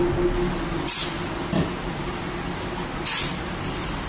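Aerosol can of Tekoro waterproofing spray fired in two short hissing bursts, about a second in and again about three seconds in, with a light click between them.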